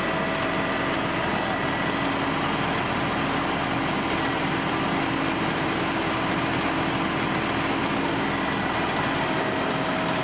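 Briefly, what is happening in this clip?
John Deere utility tractor's diesel engine running steadily.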